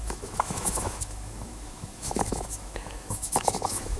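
Light scratching and clicking of a micro screwdriver's tip picking old polish out of the broguing holes in a leather shoe's toe cap, coming in several short clusters of clicks.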